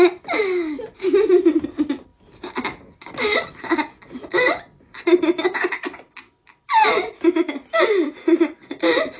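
A young girl laughing in a string of giggling bursts with short pauses between them.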